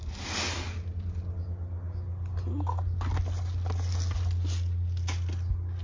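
Osmocote fertilizer granules shaken from a container's perforated lid onto potting soil, giving two short rattling hisses about a second apart near the start. A steady low drone runs under it, with a few small clicks of handling.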